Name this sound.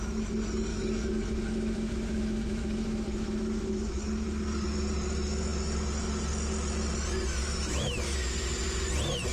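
jet ski engine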